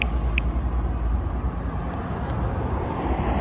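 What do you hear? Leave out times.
Outdoor street ambience.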